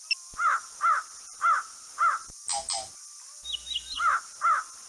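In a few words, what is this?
bird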